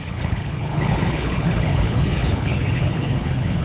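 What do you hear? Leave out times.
Motorcycle tricycle engines running at low speed close by, a steady low rumble, with three short high squeals.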